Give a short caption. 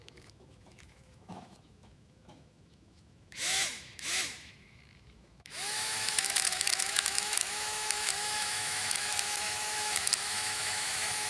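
Small electric motor of a homemade miniature lawn mower spinning its blade, a steady whine whose pitch briefly sags under load, over a dense crackle of grass being cut.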